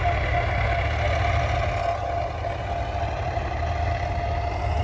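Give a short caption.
A steady motor drone with a constant pitch, over a low rumble of wind on the microphone.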